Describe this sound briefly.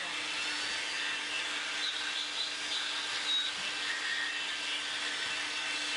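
A power tool's electric motor running steadily, with a constant whine over a hiss.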